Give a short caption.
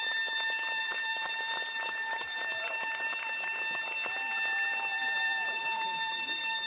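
A loud, steady high tone held unbroken throughout, with faint wavering pitched sounds beneath it.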